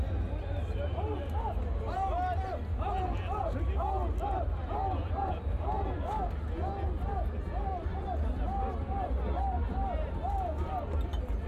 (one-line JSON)
{"title": "kreuzberg, kotti, mayday", "date": "2009-05-01 23:30:00", "description": "01.05.2009 23:30 may day party and demonstration against capitalism & co.\npolice fighting with the left wind black block", "latitude": "52.50", "longitude": "13.42", "altitude": "43", "timezone": "Europe/Berlin"}